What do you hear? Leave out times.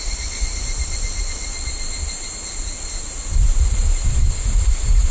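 Steady high-pitched drone of an insect chorus.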